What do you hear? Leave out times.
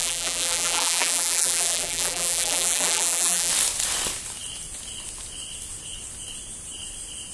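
Black plastic bag wrapping rustling and crinkling in repeated bursts as it is pulled and folded open by hand.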